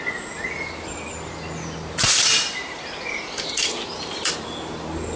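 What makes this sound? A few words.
air rifle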